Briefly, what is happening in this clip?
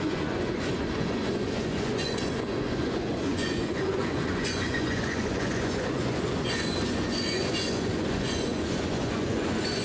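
Freight train rolling past close by: a steady rumble of steel wheels on the rails.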